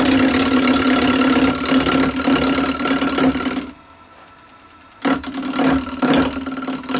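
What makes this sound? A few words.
wood lathe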